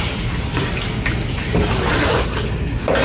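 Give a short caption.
A spoon or spatula stirring chicken wings in a pan of tomato masala, with irregular scrapes and sharp knocks against the pan over a faint steady sizzle.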